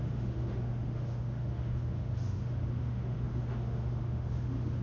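A steady low background hum, with a few faint soft knocks.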